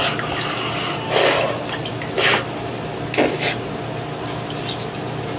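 A person breathing out hard in three short, sharp breaths about a second apart, over a faint steady fan hum.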